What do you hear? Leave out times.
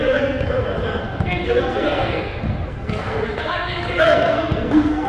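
A basketball being dribbled on a gym's hardwood floor, with players' voices echoing in the hall.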